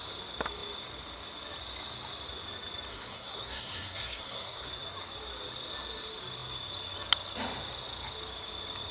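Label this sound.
rooster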